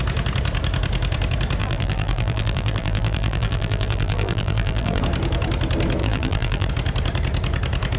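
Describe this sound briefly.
Engine idling steadily and loudly, holding an even speed with no revving.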